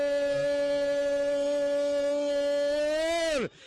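A football radio commentator's long held goal cry, 'goooool', sung out on one unbroken high note. Near the end it lifts slightly, then falls away and breaks off.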